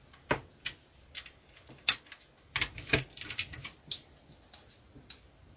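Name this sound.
LEGO bricks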